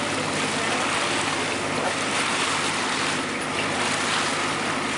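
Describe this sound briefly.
Wind and water rushing past a sailboat under way, with wind buffeting the microphone and a steady low hum beneath.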